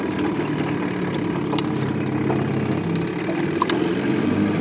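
Small outboard motor running steadily at low speed, with a few light clicks over it.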